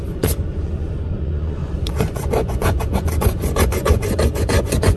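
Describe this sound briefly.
A coin scratching the coating off a scratch-off lottery ticket: many quick back-and-forth strokes without a break.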